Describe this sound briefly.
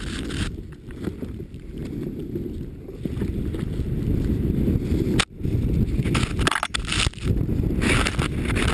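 Snowboard sliding through deep powder.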